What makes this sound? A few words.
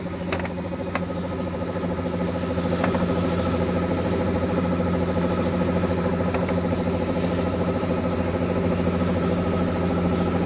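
motor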